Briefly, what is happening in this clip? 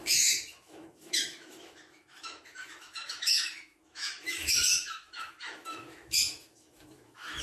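Lovebirds chirping: short, high-pitched chirps in quick bursts.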